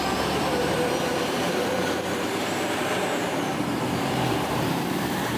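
Mercedes-Benz coach's diesel engine running as the bus drives off, with a thin high whistle that rises and then falls midway.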